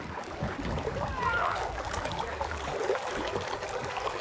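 River water rushing and splashing over shallow rocks, with kayak paddle strokes splashing in it. A short high-pitched squeal about one and a half seconds in.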